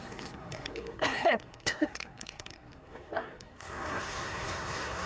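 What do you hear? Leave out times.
A woman's brief vocal outbursts.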